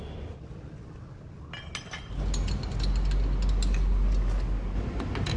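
Metal tooling clinking and knocking as a drill chuck is handled and fitted into a lathe's tailstock quill; the clinks start about one and a half seconds in, and a steady low hum comes in underneath shortly after.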